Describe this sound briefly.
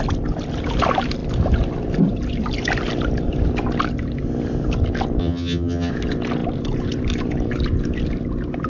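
Water lapping and sloshing against the hull of a small outrigger fishing boat, with many light knocks and clicks, over a steady low hum.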